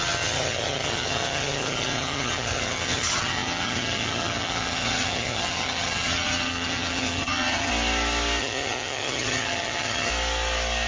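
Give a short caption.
A steady, low mechanical drone of a running machine.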